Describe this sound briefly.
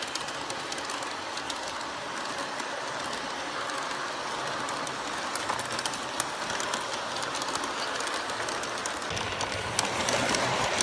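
Large-scale garden-railway model train, a small tank locomotive with coaches, rolling along the track with a steady running noise and light clicking of the wheels over the rail joints.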